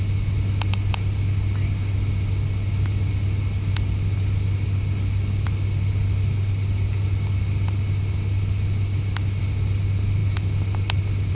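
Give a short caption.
Steady drone of an ATR 72-600's Pratt & Whitney PW127M turboprops heard inside the cabin, dominated by a deep, even propeller hum with a faint high whine above it.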